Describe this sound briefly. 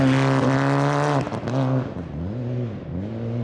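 Rally cars driven hard on a gravel stage, one after another: engines revving high and dropping back, the engine pitch repeatedly climbing and falling as each car accelerates and lifts through the corners.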